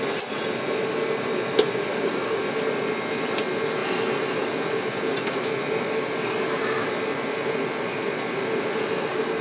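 Steady whirring hum of a running machine, with a few light metallic clicks.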